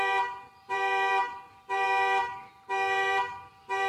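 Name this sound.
car alarm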